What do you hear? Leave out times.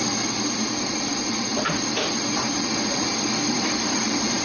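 Stepper motor of a homemade CNC router, coupled to a lead screw, running with a steady hum and whine.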